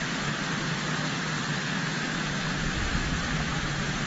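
Steady, even outdoor background hiss with no distinct sounds standing out.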